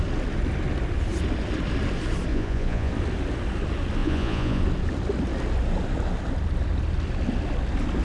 late aftrenoon sea, Novigrad - while reading, silently
15 July 2014, 20:00